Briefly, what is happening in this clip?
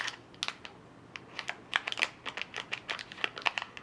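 Plastic snack wrapper crinkling as hands pull an individually wrapped mochi's packet open at the seal and peel it back.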